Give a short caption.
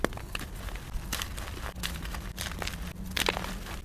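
Hands squeezing and crumbling gritty gym chalk and soft reformed chalk in loose powder: irregular crunchy crackles and soft powdery crumbles, with a few sharper snaps.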